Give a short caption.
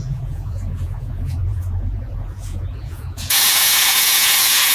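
An abrasive grinding wheel grinding a small ball-shaped steel knob.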